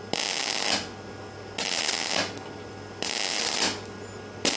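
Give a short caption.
Cebora Pocket Pulse synergic inverter MIG welder working thin sheet-steel drywall profile in spot-time mode, with the current raised a little.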